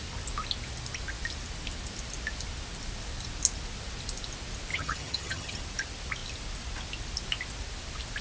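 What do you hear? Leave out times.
Old gasoline dripping from a broken valve on an old generator into a drain pan of pooled fuel.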